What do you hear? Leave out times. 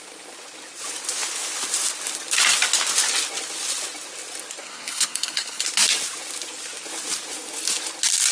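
Dry branches and twigs of leafless shrubs rustling and crackling as they are pulled and bent, with a few sharp snaps of dry wood breaking.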